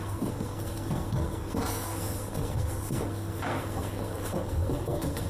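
Chickpeas bundled in a cotton tea towel, rubbed and rolled by hand against a kitchen bench to loosen their skins: faint, irregular rustling of cloth with soft knocks of the chickpeas shifting inside.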